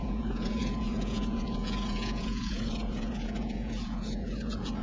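A steady low mechanical hum, with a faint thin tone that stops about two seconds in.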